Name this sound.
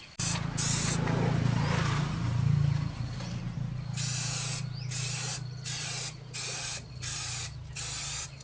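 spray can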